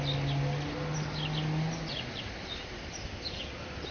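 Birds chirping in short descending calls, a few in quick succession at a time, over a faint steady low hum that stops about two seconds in.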